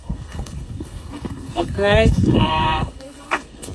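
One drawn-out vocal call, a little over a second long, about two seconds in: it wavers in pitch at first, then holds steady.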